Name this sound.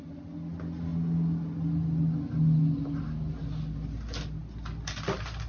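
hum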